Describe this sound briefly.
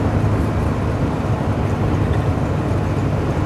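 Truck's diesel engine running steadily at cruising speed with road noise, heard from inside the cab.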